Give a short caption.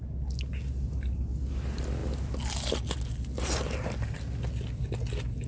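Eating crispy karaage (deep-fried chicken) and rice close to the microphone: crunching bites and chewing with small clicks throughout.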